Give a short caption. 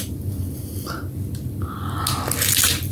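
Close-miked eating of steamed momos and spicy instant ramen noodles: wet chewing and smacking in many short clicks, with noodles slurped up from the fork and some crunchy bites, over a low steady hum.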